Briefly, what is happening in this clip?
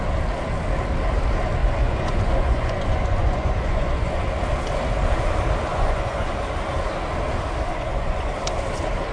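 Steady rolling noise of a bicycle riding on a paved trail, a continuous hum with wind rumbling on the microphone and a few faint ticks.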